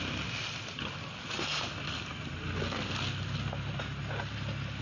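Harvesting sickle on a long pole rasping and tugging at an oil palm frond, with a few short scraping strokes and small clicks. Underneath, a steady low engine hum that grows stronger a few seconds in.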